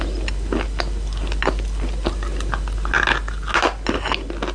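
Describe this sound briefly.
Close-miked biting and chewing of chunks of chalk and clay-chalk: dense crisp crunching with sharp cracks.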